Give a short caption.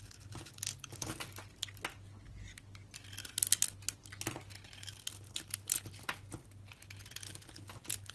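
Knife blade shaving and carving a bar of soap: irregular scraping strokes with crisp crackling as shavings and chunks break off the bar, over a faint steady low hum.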